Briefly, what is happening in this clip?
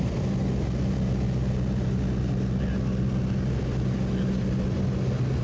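Steady drone of a propeller airplane's engines heard from inside the aircraft in flight: a constant low hum with a couple of steady tones and rushing air, unchanging throughout.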